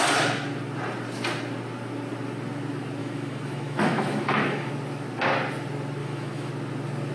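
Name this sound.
band saw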